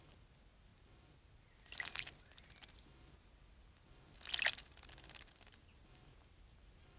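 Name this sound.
bird bathing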